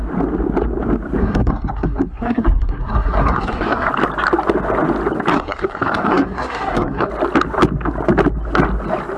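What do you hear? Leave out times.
Seawater rushing and splashing irregularly against a stand-up paddleboard riding and paddling through choppy surf, with wind rumbling on the board-mounted camera's microphone.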